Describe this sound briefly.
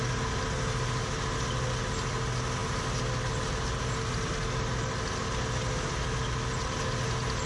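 Steyr 964 Turbo tractor's turbo diesel engine running steadily, heard from inside the cab as it pulls a rotary rake.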